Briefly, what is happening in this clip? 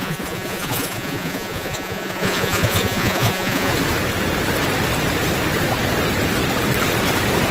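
Creek water rushing over shallow riffles.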